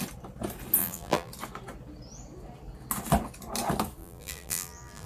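Cardboard box being opened by hand: taped flaps pulled and scraped, giving irregular sharp clicks and rustles, busiest around the middle.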